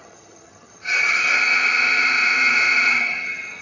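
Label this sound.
buzzer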